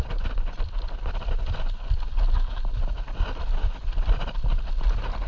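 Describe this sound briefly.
E-mountain bike ridden fast down a dirt forest trail: wind rumbling on the action camera's microphone, tyres rolling over dirt, and frequent rattles and knocks from the bike over roots and bumps.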